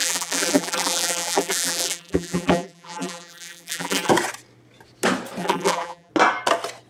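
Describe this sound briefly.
Packs of hockey cards from a Series One tin being opened by hand.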